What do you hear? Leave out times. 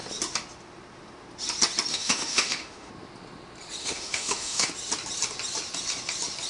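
Bioloid Premium humanoid robot walking: its servo motors buzz and its feet clatter on the tiled floor in rapid clicks.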